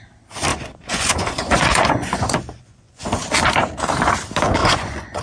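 Paper sheets rustling and crinkling as they are handled and set aside, in two spells with a short pause about three seconds in.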